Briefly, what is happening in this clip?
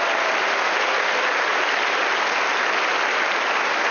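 Audience applauding steadily.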